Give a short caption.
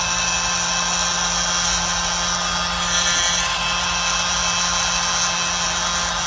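Small electric mini blower running steadily with a whirring motor hum, blowing a stream of air through a tube attachment over wet acrylic paint.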